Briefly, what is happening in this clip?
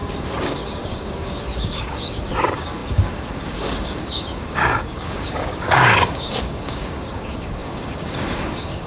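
Przewalski's horses in a herd.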